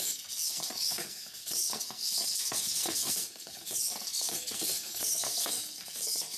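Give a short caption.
The three small hobby servo motors of a 3D-printed crawling finger robot running in quick, jerky bursts, with the robot's plastic parts clicking and scraping over a wooden floor as it crawls. The sound is continuous, busy and scratchy, and starts abruptly from near silence.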